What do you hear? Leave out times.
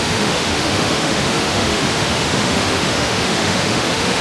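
Borhill (Bophill) waterfall pouring into its plunge pool close by: a dense, steady rush of falling water that never lets up.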